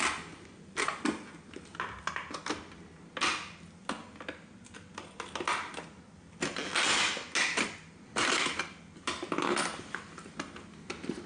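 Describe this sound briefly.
Vintage tin toy car slowly crushed under the weight of heavy combat boots: irregular crackles, creaks and sharp pops of buckling sheet tin.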